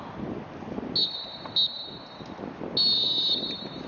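A referee's whistle blown three times: a short blast, a very short one, then a longer blast, over faint voices on the pitch.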